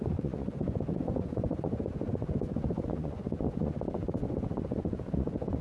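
Hunter Low Profile II ceiling fan running on high speed, its downdraft buffeting the microphone as uneven wind noise over the fan's running sound.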